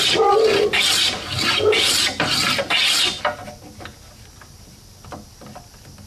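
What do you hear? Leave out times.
Bench hand plane taking rapid strokes along the edge of a wooden door frame, shaving it down.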